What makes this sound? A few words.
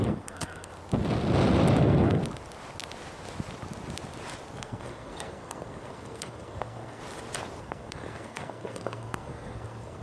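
campfire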